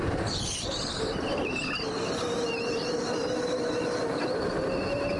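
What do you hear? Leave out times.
Go-kart engine running hard, its pitch rising and falling as the kart accelerates and brakes through the corners, with intermittent high-pitched tyre squeal while cornering.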